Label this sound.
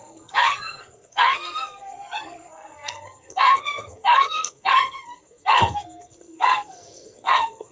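dog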